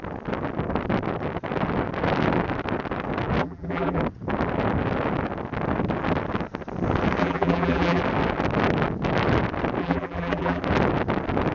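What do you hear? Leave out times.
Wind buffeting the microphone of a camera on a moving bicycle, mixed with road traffic, loud and gusting for most of the stretch.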